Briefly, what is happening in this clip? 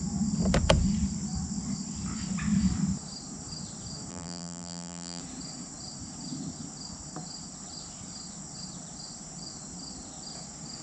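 Insects chirping in the grass.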